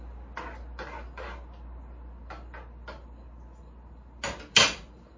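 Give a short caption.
Spoon knocking and scraping against a saucepan while stirring a stew, a string of sharp clinks.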